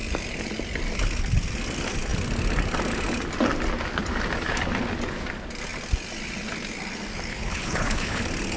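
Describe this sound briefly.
Mountain bike riding over a dirt trail: tyres running on the ground and the bike rattling and knocking over bumps, with wind rumbling on the microphone.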